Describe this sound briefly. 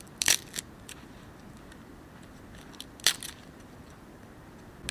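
Small dry twigs snapped by hand: a few sharp cracks.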